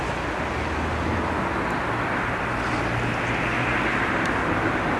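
Steady outdoor street ambience with a wash of traffic noise and a faint low engine hum in the first half, ending with a brief knock near the end.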